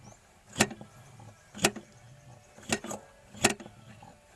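Hand primer pump on a diesel fuel filter head being pumped, a sharp click with each stroke, five strokes at about one a second. The pumping primes the fuel system, drawing diesel up into the filter to bleed out air.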